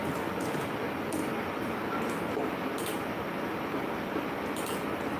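Low room hiss with a few faint, scattered clicks from a computer mouse and keyboard being worked.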